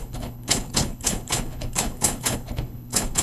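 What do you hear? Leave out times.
Royal Award Series 1200 electric typewriter (model SP-8500) being typed on: quick runs of sharp typebar strikes over the steady hum of its electric motor.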